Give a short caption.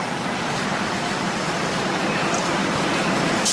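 Light-rail train pulling slowly into a station close by.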